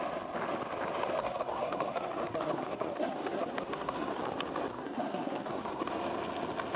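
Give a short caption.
Bell 206 JetRanger helicopter's turboshaft engine and main rotor running at close range as it lifts off and climbs away, a loud, steady helicopter sound.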